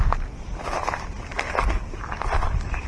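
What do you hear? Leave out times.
Footsteps through dry grass and reeds at the water's edge, with reed stems and leaves brushing and rustling as the walker pushes through.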